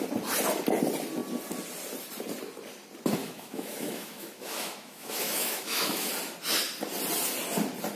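Long cardboard shipping boxes being shifted and slid across one another on a tiled floor: a couple of knocks, then several scraping slides of cardboard on cardboard.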